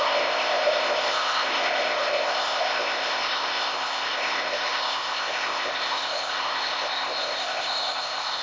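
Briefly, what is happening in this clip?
Micro lathe running steadily while machining a small piston for a model diesel engine: an even mechanical hiss with a steady motor whine under it.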